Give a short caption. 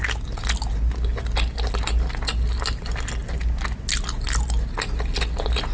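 Close-miked chewing of a mouthful of spicy gopchang-and-chicken stew, with many small wet mouth clicks and smacks.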